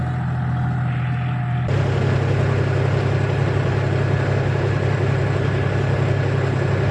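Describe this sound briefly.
John Deere 5045 D tractor's three-cylinder diesel engine running steadily under load, pulling a loaded trailer.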